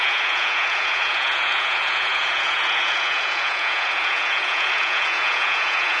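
Steady FM static hissing from a Baofeng UV-5R handheld's speaker, tuned to the ISS downlink on 145.800 MHz. The channel is empty between the astronaut's replies, so the open receiver gives only noise.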